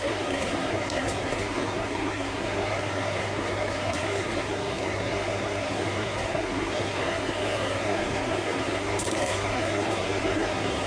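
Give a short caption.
Soft rustles, squishes and small taps of food being handled: shredded red cabbage and chicken laid onto wet rice paper.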